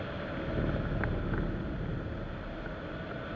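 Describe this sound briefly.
Steady rush of air over a wing-mounted camera on a hang glider in flight, with faint drifting whistling tones.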